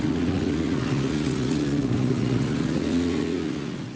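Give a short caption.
Motorcycle engine running, its pitch wavering up and down over and over as the throttle is worked.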